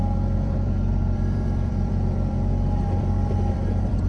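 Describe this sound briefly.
Kioti compact tractor's diesel engine running steadily while pulling a plow through sod.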